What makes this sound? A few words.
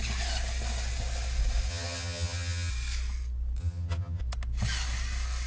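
electric screwdriver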